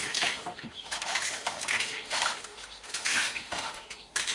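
Empty chicken eggshells clinking and crackling against each other and the plastic incubator tray as they are picked up by hand: an uneven run of clicks and rattles.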